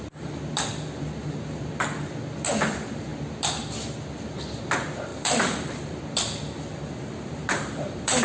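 Table tennis rally: the ball clicking sharply off the rubber-faced rackets and bouncing on the table, about ten hits spaced a half second to a second apart. Each hit rings briefly in the big hall.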